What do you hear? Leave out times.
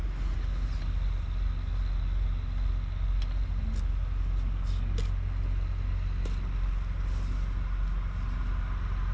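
Steady low hum of an idling vehicle engine, with light metallic clinks now and then as steel tire chain and a chain repair tool are handled.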